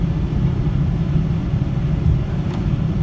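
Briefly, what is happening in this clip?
Airliner cabin noise while the plane taxis: a steady low rumble of engines and rolling, heard from inside the cabin.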